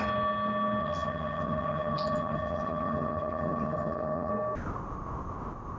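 A meditation bell struck once, ringing with a clear steady tone for about four and a half seconds before it cuts off suddenly.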